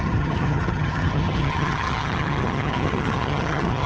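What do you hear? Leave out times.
Wind buffeting the microphone of a camera moving at speed, over the steady rumble of board wheels rolling on asphalt during a downhill freebord run.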